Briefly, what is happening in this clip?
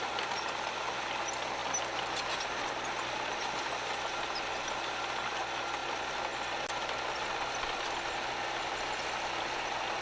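Diesel engine of heavy earthmoving equipment running steadily under work.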